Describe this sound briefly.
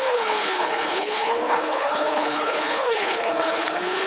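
An A1GP race car's Zytek V8 engine revving up and down as the car spins donuts.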